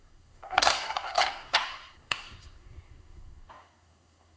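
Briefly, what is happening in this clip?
Plastic parts of robot vacuum cleaners being handled: a cleaning brush tool and the dustbins taken out and put back, giving a string of separate clicks, knocks and short scrapes with short pauses between them.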